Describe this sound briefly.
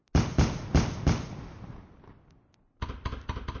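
Fireworks bursting in repeated volleys.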